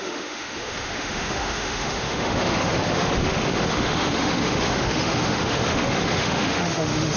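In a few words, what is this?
boat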